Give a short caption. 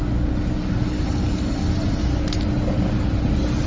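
Gas torch burning with a steady low roar and hum while it heats a seized bolt, with a few light metal clicks.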